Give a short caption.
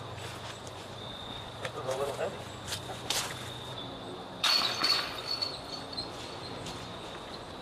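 A steady high insect trill from the surrounding woods.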